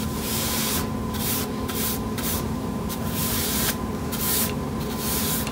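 A chip brush swishing chalk paint onto a wooden table, brushed against the grain in short back-and-forth strokes about twice a second.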